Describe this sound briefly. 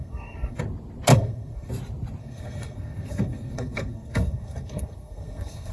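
Scattered knocks and clicks of a 1935 Ford V8 cabriolet's open door and folding fabric top being handled.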